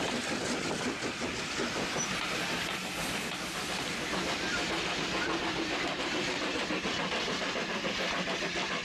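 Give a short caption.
Two steam tank engines working a train of coaches past: exhaust beats and hissing steam, with the wheels clattering over the rail joints as the coaches roll by.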